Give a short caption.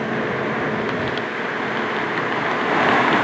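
Street traffic noise.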